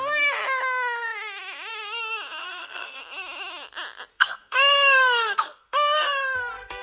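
Newborn baby crying in several long, wavering wails, the loudest about five seconds in.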